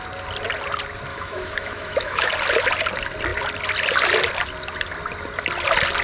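Shallow seawater sloshing and splashing around a person's legs as they wade through it, in several uneven surges, the strongest near the end.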